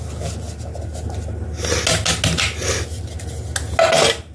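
A metal tube cake pan being handled while flour is worked into it: a click at the start, then a few short knocks and clicks of the pan about two seconds in and again near the end.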